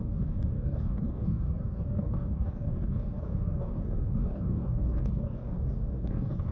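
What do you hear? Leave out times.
Steady wind rumble on the microphone of a camera mounted on a road bike riding at race speed in a group, with a few scattered sharp clicks.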